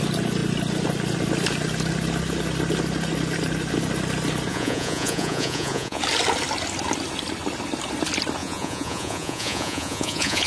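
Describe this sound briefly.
Water trickling and sloshing as small green fruits are handled in a bowl of water, with a few sharp knocks of the fruit against the bowl.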